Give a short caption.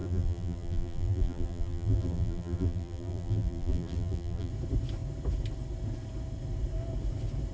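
Car cabin noise while driving on a snow-covered street: a steady low rumble of road and engine, with a faint steady whine in it.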